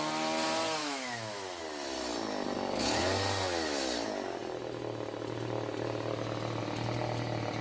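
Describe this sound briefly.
Stihl two-stroke chainsaw cutting into wood. The engine revs up and drops back again and again as the throttle is squeezed and eased between cuts.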